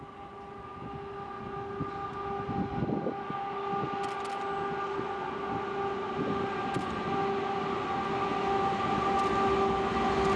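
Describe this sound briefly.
Union Pacific diesel-hauled freight train approaching and passing.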